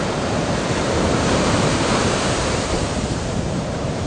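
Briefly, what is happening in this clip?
Baltic Sea surf breaking and washing up a sandy beach.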